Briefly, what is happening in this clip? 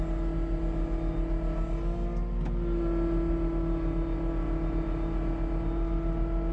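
Cat 289D compact track loader's diesel engine running steadily under load while it drags a chained log.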